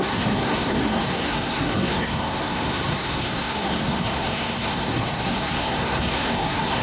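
Steam train hauled by GWR Prairie tank 5521, heard from an open carriage window as it runs slowly into a station. Steady rumble of the coaches on the rails, with a steady hiss over it.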